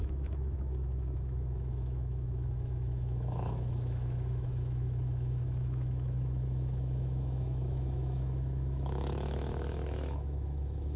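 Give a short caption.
Motorcycle ride through town traffic: a steady low rumble of engine and wind on the microphone.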